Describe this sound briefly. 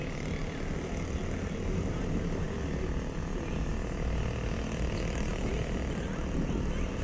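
Steady rumble of a car heard from inside the cabin as it drives slowly: engine and road noise.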